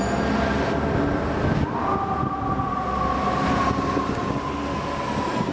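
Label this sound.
fire truck siren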